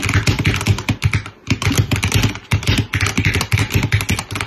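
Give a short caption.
Ducky One 2 Mini mechanical keyboard, foam-, tape- and penny-modded, being typed on quickly in runs of rapid keystrokes with short pauses between them.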